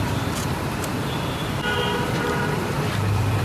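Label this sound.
traffic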